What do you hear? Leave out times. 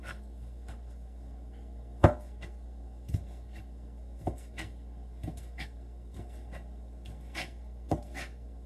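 Chef's knife chopping Chinese sausage into small pieces on a plastic cutting board.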